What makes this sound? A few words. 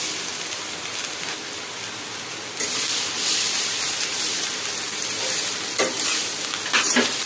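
stirring rice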